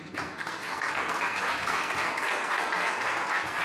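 Audience applauding, many hands clapping at once, starting a moment in.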